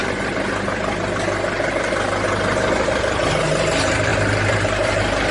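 Lonking forklift engine running steadily at idle, a little louder about three and a half seconds in.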